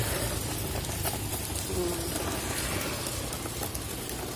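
Hard plastic wheels of a child's ride-on toy car rolling over rough concrete, a steady rumble with scattered clicks and rattles.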